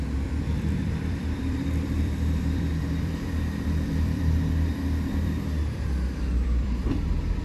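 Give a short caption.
Class 158 diesel multiple unit approaching the level crossing.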